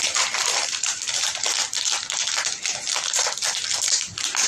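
Plastic wrapper of a Snickers bar crinkling in the hands as it is unwrapped, in quick irregular crackles.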